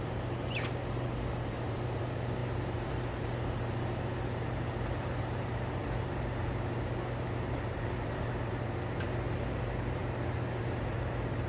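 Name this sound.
budgie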